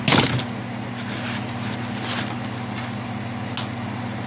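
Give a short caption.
Paper pages rustling as they are handled and turned.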